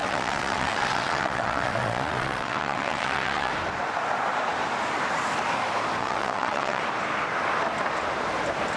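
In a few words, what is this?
road traffic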